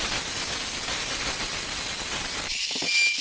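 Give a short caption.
Angle grinder grinding down weld beads on a steel plate: a steady, high-pitched hissing grind with a few brief drops in level.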